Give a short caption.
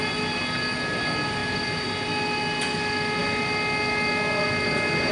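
Steady electrical hum and whine with several high steady tones from a CNC hydraulic press brake just switched on, its control and drives energized but the main hydraulic motor not yet running.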